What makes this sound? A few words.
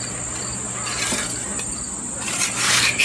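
insects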